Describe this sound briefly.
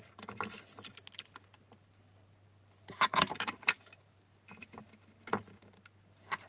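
Guillotine paper trimmer at work: the plastic blade arm clacking up and down and slicing through a thin sentiment strip, with paper being shifted on the base. It comes as several short bursts of clicks and scrapes.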